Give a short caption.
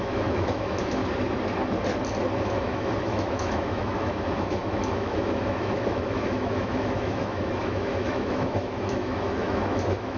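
Passenger train running along the line, heard from its rear: a steady rolling rumble of wheels on rail, with scattered light clicks over the track.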